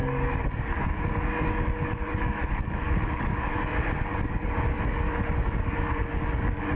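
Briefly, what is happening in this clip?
A 2005 Acura TL's 3.2-litre V6 through an exhaust with the mid muffler, resonator and third catalytic converter deleted, heard under way.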